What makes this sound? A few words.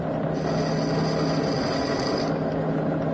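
lathe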